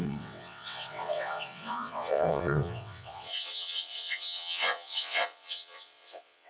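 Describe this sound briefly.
Water rushing and gurgling in a washbasin drain during high-pressure drain jetting, over a steady hum with uneven louder surges.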